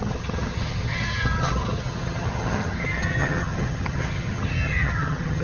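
Newborn kittens mewing: three thin, high-pitched cries, each bending in pitch, roughly two seconds apart, over a low steady rumble.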